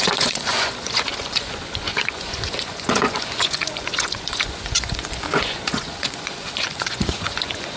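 Hands squelching through thick wet mud in a shallow hole, groping for fish: irregular wet smacks and squelches.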